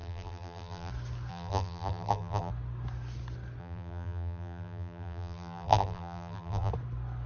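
Steady low hum of lab equipment, with a few sharp clicks and knocks from handling, the loudest about five and a half seconds in.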